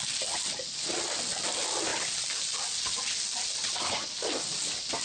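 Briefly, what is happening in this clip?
Garden hose spray gun hissing as its jet of water hits the paving and a dog, with the dog making short vocal noises at the spray.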